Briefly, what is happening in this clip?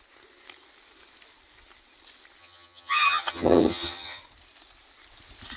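A herd of pigs feeding, with faint rustling and munching.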